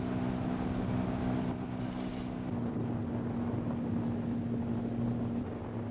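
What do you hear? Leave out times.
Motorboat engine running at a steady speed under way, with wind buffeting the microphone.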